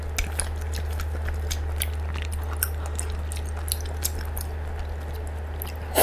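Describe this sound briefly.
Close-miked eating sounds.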